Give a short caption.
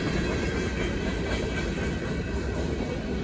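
Freight cars of a BNSF manifest train rolling through a grade crossing. The wheels make a loud, steady noise strongest in the low range, with several steady high tones above it.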